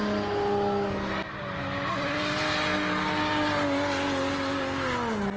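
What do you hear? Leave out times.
Drift car engine held at high revs while its rear tyres screech and smoke through a sustained slide. The engine note sags slowly.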